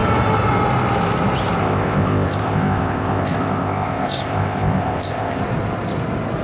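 Fire truck siren holding a steady tone that slides slowly down in pitch, over the low rumble of the truck's engine and traffic.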